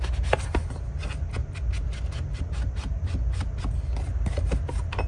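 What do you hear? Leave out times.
Ink blending tool dabbed on a Distress Oxide ink pad and rubbed along the edges of a cardstock tag.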